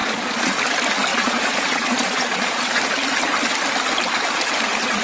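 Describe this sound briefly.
A small stream of water falling steadily into a pool, a constant splashing trickle with no change.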